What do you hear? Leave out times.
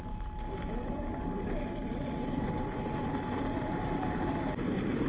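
RC crawler's 550 brushed electric motor and geared drivetrain whining under throttle.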